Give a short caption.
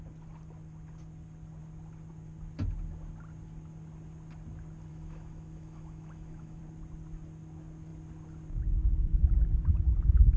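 Wind on the microphone aboard a sailboat under way.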